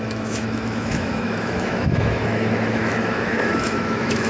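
Steady low hum with the rustle of walking and carrying, one dull thump about two seconds in and a few light clicks near the end.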